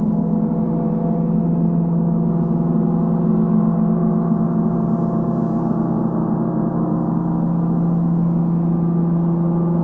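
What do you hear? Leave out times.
Three gongs, a large centre gong and two smaller side gongs, ringing together in one continuous wash. Their many overlapping tones hold steady with a strong low hum and no separate sharp strikes.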